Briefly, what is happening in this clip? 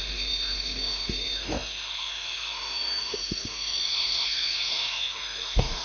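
Electric kitchen mixer running steadily at full speed: a high motor whine over a hissing rush, with a few light knocks.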